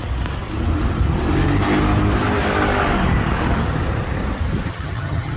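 A motor vehicle driving past close by on the street, its engine and tyre noise swelling to a peak about one and a half to two and a half seconds in and then fading, the engine pitch dropping as it goes away, over steady street traffic noise.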